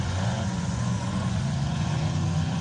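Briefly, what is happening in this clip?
Several demolition derby pickup trucks' engines running loud and revving, their pitch rising and falling again and again as they accelerate and back off.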